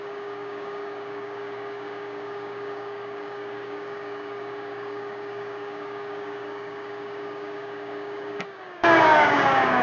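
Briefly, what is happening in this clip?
Vacuum motor running steadily with a constant hum, pulling suction through the PVC pipe so the primer and glue are drawn into the crack in the fitting.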